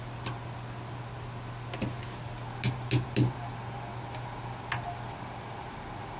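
A small hammer tapping a pin punch three times in quick succession about two and a half seconds in, driving a split pin out of a metal watch bracelet link, with a few fainter metal clicks before and after.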